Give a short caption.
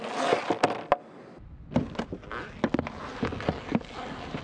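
Thin plastic containers cracking under a slowly rolling car tyre.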